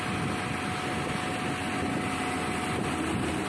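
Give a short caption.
Diesel engine of a crane truck running steadily at idle, driving the truck-mounted crane's hydraulics, with a thin steady whine over the engine.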